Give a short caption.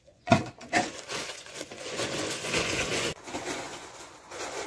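Plastic shopping bag and plastic packaging crinkling and rustling as items are pulled out and handled.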